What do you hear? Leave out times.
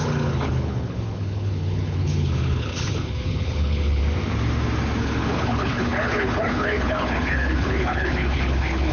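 A 1976 Ford F-350 Super Camper Special pickup's V8 revving under load as it drags a weight-transfer pulling sled over dirt.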